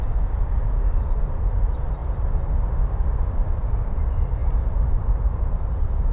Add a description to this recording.
05:00 early morning Friedhof Columbiadamm, Berlin, traffic drone, an owl, first birds. (remote microphone: PUI AOM 5024 / IQAudio/ RasPi Zero/ 4G modem)